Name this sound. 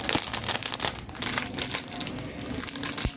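plastic packaging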